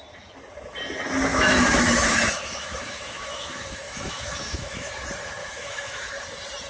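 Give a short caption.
Amtrak passenger train passing at speed.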